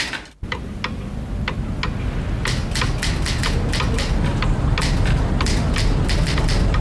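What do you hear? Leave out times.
Rapid sharp ticks coming in uneven runs over a soft hiss.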